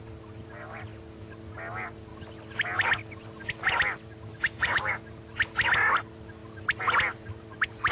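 Quail calling repeatedly: short calls about one a second, faint at first and louder from about two and a half seconds in, over a steady low hum.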